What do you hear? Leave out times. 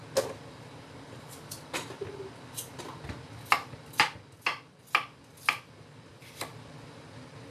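Kitchen knife cutting carrots on a wooden cutting board: irregular sharp knocks of the blade striking the board.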